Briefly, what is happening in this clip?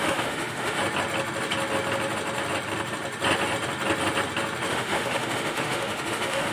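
Small air compressor running steadily under an airbrush spraying paint.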